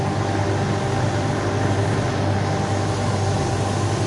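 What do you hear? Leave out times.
Paint-spraying equipment running steadily, a motor hum under a constant hiss, as paint is sprayed onto a laptop lid.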